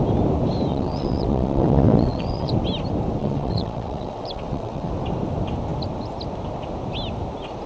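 Short, high bird chirps and small wavering whistles, scattered through, over a steady rush of wind noise on the microphone.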